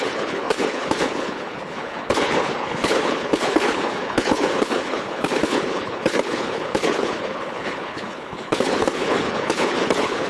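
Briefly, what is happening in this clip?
Aerial fireworks display: rapid bangs of bursting shells over a continuous crackle. The firing comes in waves.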